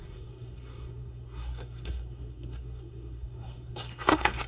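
A handmade cardstock card being handled, with faint paper rustles over a low room hum. About three and a half seconds in come louder rustles and a light tap as the card is laid down on the tabletop.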